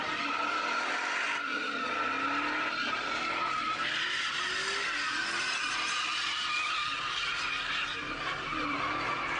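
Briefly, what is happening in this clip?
Tires squealing continuously as a lowered pickup truck spins donuts, its engine revving underneath.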